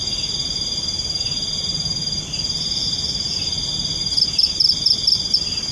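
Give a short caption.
Night-time tropical forest chorus.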